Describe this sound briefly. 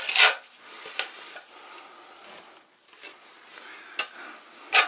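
Trowel scraping thinset mortar across the back of a porcelain tile.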